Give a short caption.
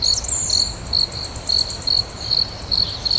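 An insect chirping in a steady train of evenly spaced, high pulses.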